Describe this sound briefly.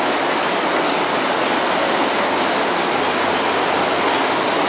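Steady outdoor background hiss, even throughout, with no distinct events standing out.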